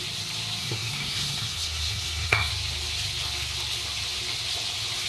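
Steady sizzle of turmeric-seasoned fish frying in hot oil in a wok, with the grinding scrape of a stone pestle crushing chillies and shallots in a stone mortar. One sharp knock of the pestle comes about two and a half seconds in.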